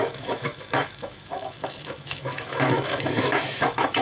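A small screwdriver and hands working on a Marantz Umpire USB microphone's opened casing: several sharp clicks and knocks, the loudest at the very start and about a second in, with scraping and rustling between.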